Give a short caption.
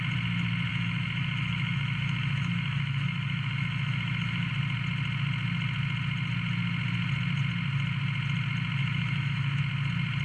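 A pulling truck's engine idling loudly and steadily, heard from inside its cab.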